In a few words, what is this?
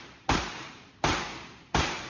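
gunshot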